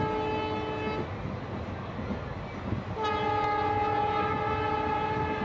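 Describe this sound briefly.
Diesel locomotive horns sound in long blasts, the third one the loudest.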